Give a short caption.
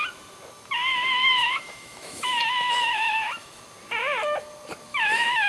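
Newborn dachshund puppy crying.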